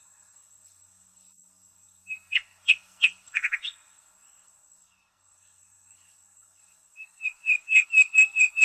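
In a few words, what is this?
bird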